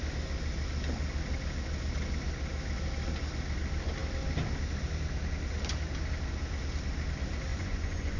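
Heavy diesel engines running steadily, a low, even rumble from the idling truck and the Hitachi EX150 LC excavator as it lowers and reaches out its boom. A couple of faint clicks come through about four and a half and five and a half seconds in.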